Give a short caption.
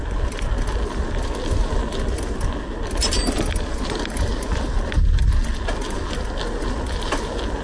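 A bicycle rolling over a paved street, its parts rattling and clinking with many small clicks over a steady low rumble.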